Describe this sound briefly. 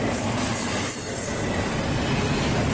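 Double-stack intermodal well cars of a freight train rolling past close by: steel wheels on rail make a steady loud rumble and rattle, with faint high wheel squeal coming and going.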